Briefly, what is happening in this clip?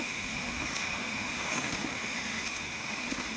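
Mountain bike tyres rolling over a loose dirt trail: a steady rolling noise with scattered small clicks and rattles.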